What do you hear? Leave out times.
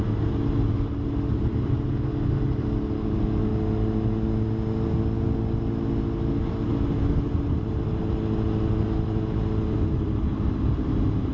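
Motorcycle engine running continuously at road speed, its pitch drifting slowly lower and higher, heard from on board the moving bike.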